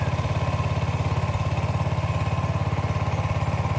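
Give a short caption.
Small boat engine running steadily at constant speed, a loud, even drone.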